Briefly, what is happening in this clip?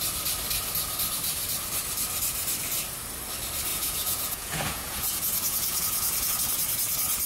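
Fine #1000 waterproof sandpaper rubbed over a wet chestnut-wood spoon in quick back-and-forth strokes.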